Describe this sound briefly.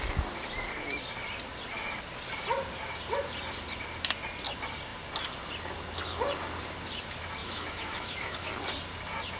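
Outdoor ambience with scattered short bird calls and sharp faint clicks throughout.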